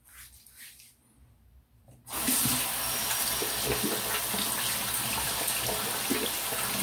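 Bathroom tap turned on about two and a half seconds in, water running steadily into the sink.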